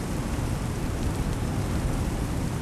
Sunday noon, snow has gone, wind from south-west moves branches and dry leaves of my poplar trees.
(SD702, DPA4060)